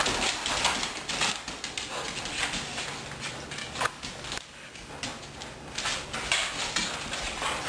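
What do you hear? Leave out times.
Two huskies play-wrestling: scuffling and knocking of paws and bodies, with bursts of play-growling.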